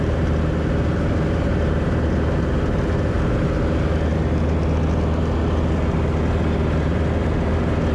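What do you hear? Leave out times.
Two-seat light aircraft's piston engine and propeller in flight, heard from inside the cockpit as a loud, steady drone that holds one pitch throughout.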